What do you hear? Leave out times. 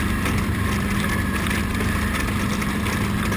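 ATV engine running steadily, its pitch rising and falling with the throttle.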